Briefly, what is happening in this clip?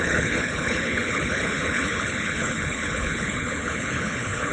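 Handheld gas torch.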